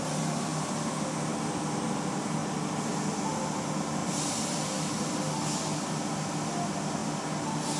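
Automatic car wash heard from inside the car: a steady hiss of water spray and wash machinery against the body, with a few louder surges of spray hitting the window, the strongest about four and a half seconds in and again near the end.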